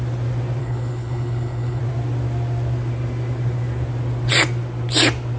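Two short, sharp slurping noises about half a second apart near the end, a person imitating the sound of a cat licking itself, over a steady low hum.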